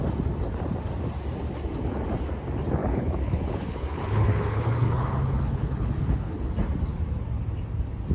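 Street traffic with a tram passing close by: a steady low rumble, with a low hum and a hiss that build for about two seconds midway. A short thump near the end.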